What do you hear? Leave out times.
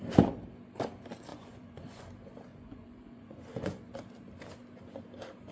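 Cardboard toy box being handled and opened: scattered scrapes, clicks and knocks of the packaging, with a few louder thumps, over a faint steady hum.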